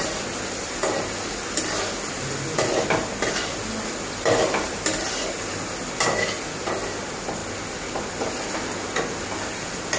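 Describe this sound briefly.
Eggs with onion frying in oil in a kadai, a steady sizzle, while a metal spatula scrapes and taps against the pan at irregular intervals as the mixture is stirred.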